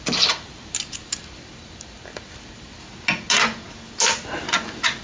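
Small steel valve-spring parts clicking and clinking as they are handled on a steel workbench: a run of short, scattered clicks with gaps between them.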